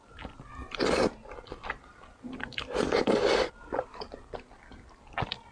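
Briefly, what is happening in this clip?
Close-miked eating sounds: slurps and bites of saucy squid and wide noodles at irregular intervals, with wet chewing between them.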